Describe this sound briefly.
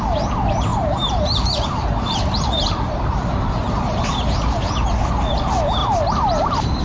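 A siren slowly rising and falling in pitch.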